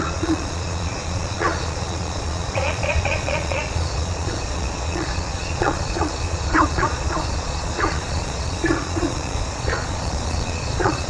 組合屋生態池, 埔里鎮桃米里 - Frogs chirping
Ecological pool, Frogs chirping
Zoom H2n MS+XY